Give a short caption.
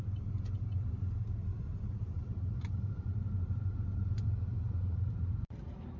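Steady low rumble of a moving car heard from inside its cabin.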